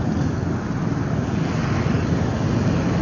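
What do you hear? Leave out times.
Steady, loud rushing background noise with no distinct events standing out.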